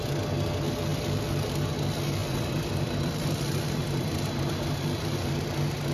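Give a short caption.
1250 mm two-layer bubble wrap making machine running: a steady mechanical hum with a constant hiss from its motors and drives, and a few steady tones held throughout.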